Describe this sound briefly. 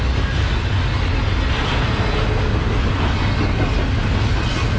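Double-stack intermodal freight cars rolling past close by: a steady, heavy rumble of steel wheels on rail.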